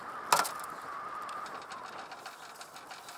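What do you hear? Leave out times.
Wooden capstan turning as the seine net's wing rope winds onto its drum.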